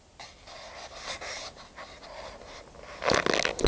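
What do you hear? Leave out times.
Breathing close to the microphone.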